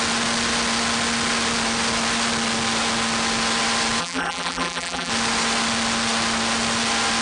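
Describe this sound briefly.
Motor and propeller of a Sebart Pilatus PC-21 RC model in flight, heard from on board: a steady propeller tone that shifts in pitch with throttle a few times, over a loud, even rush of air.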